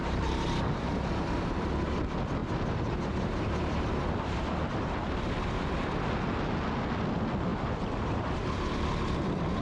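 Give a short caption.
Rental go-kart's engine running hard, heard onboard over a steady rush of wind and road noise.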